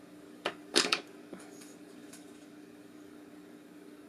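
A quick cluster of sharp clicks and knocks, a second or so in, as small craft tools such as spring-loaded scissors are handled and set on the tabletop, over a steady low hum.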